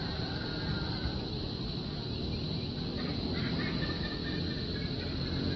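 A few faint, short calls from fowl, over a steady low rumble.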